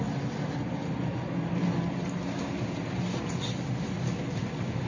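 Cabin noise of a Kyiv-12.03 trolleybus under way: a steady rumble of tyres and running gear with a low drivetrain hum.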